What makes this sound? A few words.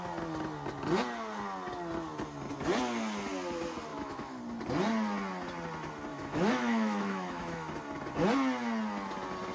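motorcycle engine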